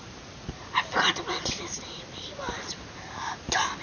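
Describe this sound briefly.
A child whispering to the camera in short, indistinct phrases.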